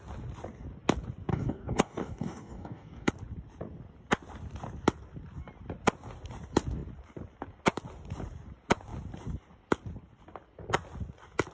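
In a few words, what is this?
fireworks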